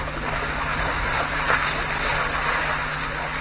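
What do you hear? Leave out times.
Steady wind noise on the microphone over a constant low electrical hum, with faint sloshing from African elephants wading through shallow water.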